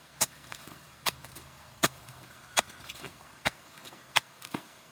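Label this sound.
hoe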